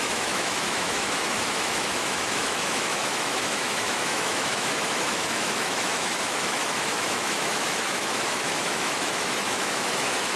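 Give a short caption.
White-water rapids of a river in a narrow rock gorge.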